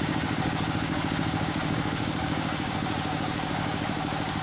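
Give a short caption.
Band sawmill running, its vertical blade cutting lengthwise through a rain tree (trembesi) log over the steady drone of the mill's machinery. A high hiss comes and goes over the run of the cut.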